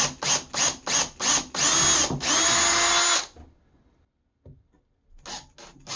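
Makita cordless drill boring a pilot hole into a wooden cabinet side. The trigger is pulsed in short bursts about three a second, then the drill runs steadily with a whine for about a second and a half, stops for a couple of seconds, and is pulsed briefly again near the end.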